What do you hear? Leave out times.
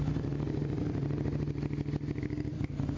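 Motorcycle engine running.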